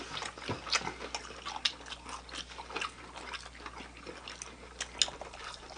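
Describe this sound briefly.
Several people eating fried chicken wings close to the microphone: scattered sharp clicks of biting, chewing and lip smacks.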